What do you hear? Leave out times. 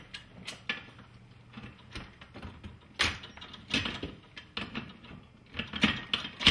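Cordless impact driver hammering a lag screw through a steel garage-door hardware plate into a wooden door jamb. Scattered knocks come first.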